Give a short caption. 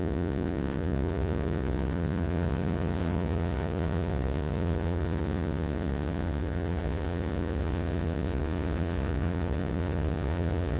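Honda GXH50 50cc single-cylinder four-stroke kart engine running hard, heard on board the kart.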